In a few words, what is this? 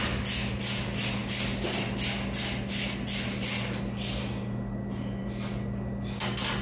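ratchet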